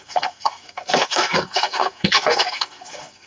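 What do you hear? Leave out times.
Stiff white cardstock panels being folded and tucked into place by hand: irregular rustles, scrapes and taps of card.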